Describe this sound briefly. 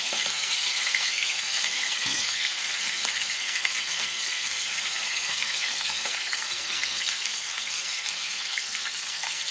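Whole climbing perch (koi) sizzling as they fry in hot mustard oil in a frying pan.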